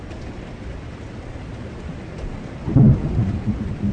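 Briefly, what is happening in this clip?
Steady heavy rain.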